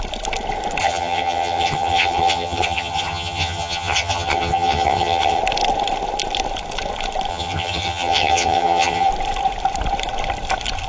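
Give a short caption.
Underwater ambience picked up by a camera in its waterproof housing: a steady muffled water sound with many faint, scattered crackling clicks.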